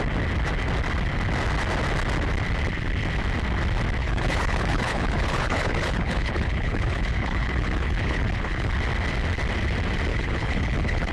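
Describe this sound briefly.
On-board riding noise from a BMW G 650 GS Sertao's single-cylinder engine at a steady cruise, mixed with loud wind rush on the camera microphone and a steady high whine over it.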